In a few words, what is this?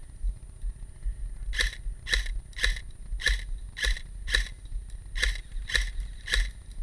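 airsoft gun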